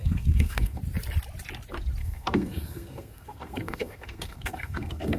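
Irregular low rumble of wind and water at the side of a small open fishing boat, with scattered clicks and knocks.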